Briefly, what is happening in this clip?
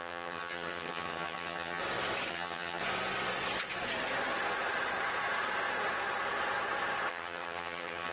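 Engine of a powered Christmas tree baler running steadily, with a few short sharp clicks and knocks scattered through it.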